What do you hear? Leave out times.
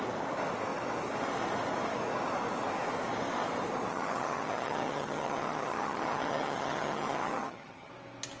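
AC TIG welding arc on aluminum.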